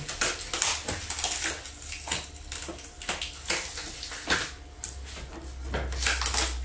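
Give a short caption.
Thin wooden cutouts and scrap being pulled off a CNC router's bed by hand and set down: repeated light wooden clacks and knocks with some scraping, as pieces held down to the board are pried loose.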